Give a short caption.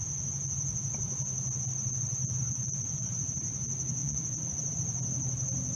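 Crickets singing one steady, unbroken high-pitched trill, over a faint, steady low rumble.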